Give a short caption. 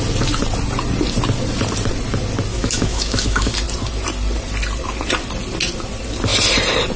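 Close-up eating sounds of a person chewing a mouthful of rice and dal.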